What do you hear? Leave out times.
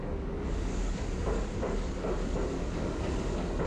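New York City 6 subway train pulling out along the platform, picking up speed: a steady, loud rumble of steel wheels on rails.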